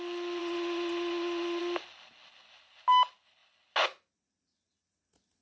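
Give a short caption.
Baofeng BF-F8HP Pro handheld radio's speaker receiving a fire dispatch channel.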